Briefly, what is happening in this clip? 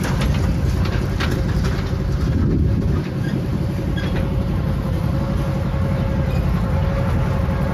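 Miniature zoo train running, heard from aboard.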